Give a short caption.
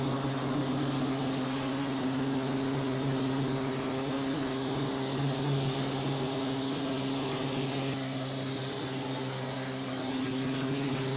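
G4 plastering machine running steadily while wet mortar is sprayed onto the wall through its air-fed spray gun: a continuous machine drone under the hiss of compressed air.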